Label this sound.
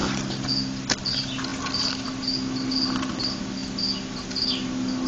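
cricket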